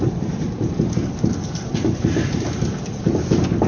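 Dry-erase marker writing on a whiteboard: an irregular run of short taps and scrapes as the letters are stroked out.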